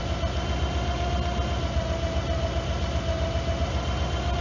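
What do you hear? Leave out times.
Early Bronco engine idling steadily, with a steady whine over the fast low pulsing, while it runs to bleed air out of the cooling system.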